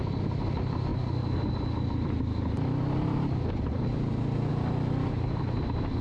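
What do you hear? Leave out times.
Honda CB500X's 471 cc parallel-twin engine running as the motorcycle is ridden, its pitch rising and falling with throttle and gear changes.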